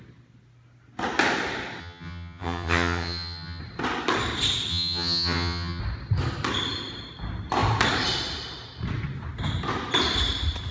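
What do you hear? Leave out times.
A squash rally.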